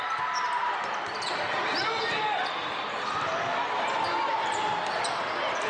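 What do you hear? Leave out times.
Echoing hall full of volleyball play: many overlapping voices chattering and calling out, with sharp thuds of balls being hit and bouncing on the courts.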